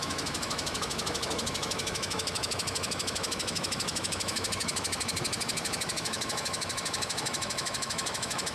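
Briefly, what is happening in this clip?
DoAll 2613-2 vertical band saw running with no load, its band wheel spinning, giving a steady mechanical hum with a faint whine.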